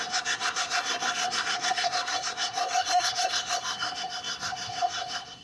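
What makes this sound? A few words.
hacksaw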